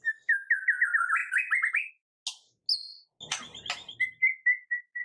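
White-rumped shama singing: a fast run of quick whistled notes, then a couple of harsh rasps and a short high whistle, then an even run of short repeated notes near the end.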